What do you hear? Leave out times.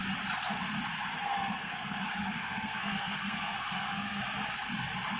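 Diesel engines of several Hyundai hydraulic excavators running steadily as they hold a steel pipeline on slings: a steady low hum under an even rushing noise.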